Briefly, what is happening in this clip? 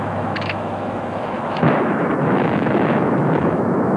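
Open-pit iron ore mine production blast loosening ore at the mine face.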